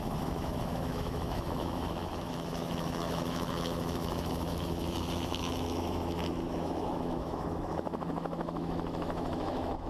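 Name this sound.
helicopter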